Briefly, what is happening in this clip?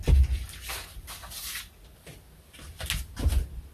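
Handling noises on a desk.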